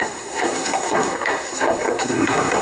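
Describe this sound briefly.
Brass valve being screwed hand-tight onto a Baxi Combi 2 boiler's brass pipe connection by a gloved hand: irregular small metal clicks, taps and scrapes as the parts are handled and threaded.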